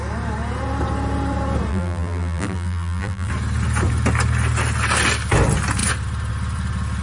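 Minivan engine idling steadily, with scattered clicks and knocks of the driver's door being opened and a loud thump about five seconds in as the door slams shut.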